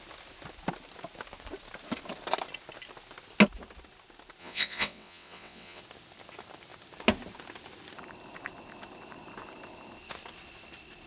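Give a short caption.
Knife chopping peeled potatoes on a plastic cutting board, a run of sharp taps.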